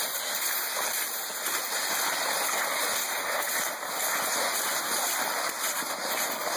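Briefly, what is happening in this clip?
Plastic sled sliding over wet, slushy snow: a steady scraping hiss full of small crunches, with footsteps in the slush.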